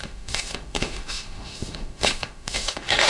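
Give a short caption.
A deck of oracle cards being shuffled and a card drawn.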